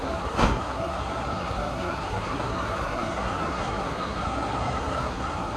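Melbourne tram running along a street track, with one sharp clunk about half a second in, then a steady rolling noise.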